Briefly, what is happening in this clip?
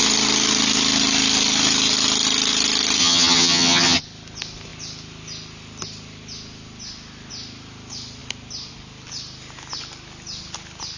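A low steady hum.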